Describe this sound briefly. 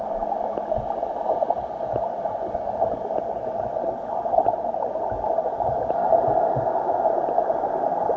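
Underwater sound picked up by a submerged camera: a steady muffled wash of water with scattered low thumps.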